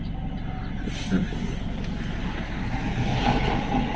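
Steady low hum of a Toyota Innova heard from inside its cabin.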